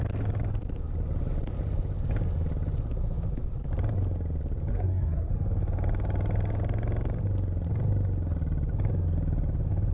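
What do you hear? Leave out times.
Royal Enfield Classic 350's single-cylinder 349 cc engine running under way, its note rising and falling with the throttle.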